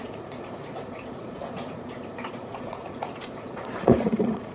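Small clicks and rustles of someone moving about close by, then a single sharp thump about four seconds in, followed by a brief rattle.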